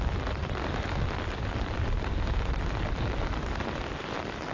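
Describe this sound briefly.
Heavy, steady rain hissing down, with a low rumble underneath that swells and fades several times.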